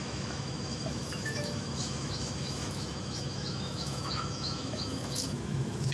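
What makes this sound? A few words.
chirping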